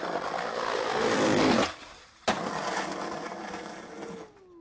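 Skateboard wheels rolling hard over paving, growing loud as the board passes close, then a single sharp crack of the board about two and a half seconds in, followed by more rolling that fades away near the end.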